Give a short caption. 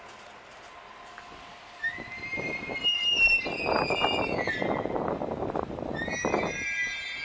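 Trains at a station platform.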